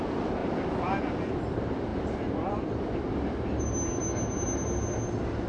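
City street noise: a steady low rumble of traffic, growing a little heavier about two-thirds of the way through, with indistinct voices of people chatting nearby.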